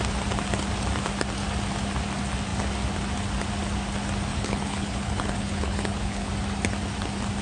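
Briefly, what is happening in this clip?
Steady rain falling on wet ground, an even hiss of drops.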